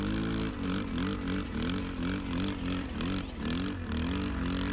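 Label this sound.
ATV engine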